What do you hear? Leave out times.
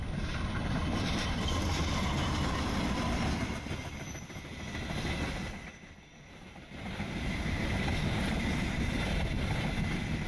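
CC201 diesel-electric locomotive hauling a passenger train past at speed.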